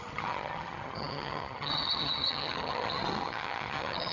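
Basketball game play on an indoor court: sneakers squeaking in short high chirps and the ball bouncing, with one sharp knock about three seconds in.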